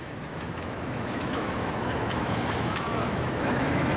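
Outdoor street ambience: a steady, traffic-like noise that fades in from silence and slowly grows louder, with faint voices in the background.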